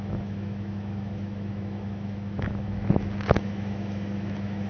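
Steady low electrical hum, like a running fan or appliance motor, with three short soft clicks between about two and a half and three and a half seconds in.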